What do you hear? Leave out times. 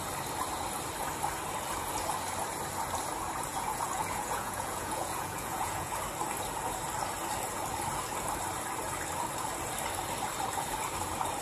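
A steady, even rushing noise that holds at one level without change.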